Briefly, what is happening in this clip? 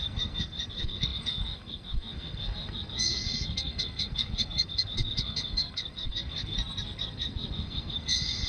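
Night-time frog and insect chorus: a steady high-pitched drone.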